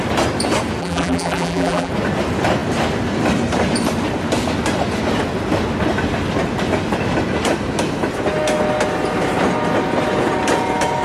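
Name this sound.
freight train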